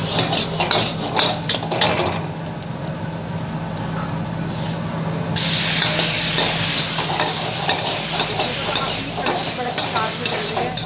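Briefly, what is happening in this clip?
A steel ladle stirs and scrapes around a wok of frying spices over a high gas flame, clicking quickly against the metal.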